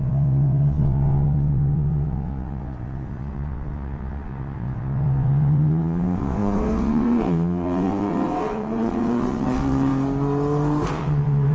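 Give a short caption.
BMW's engine accelerating hard through the gears, heard from inside the cabin: the revs climb steeply, fall back sharply at each upshift and climb again, several times over.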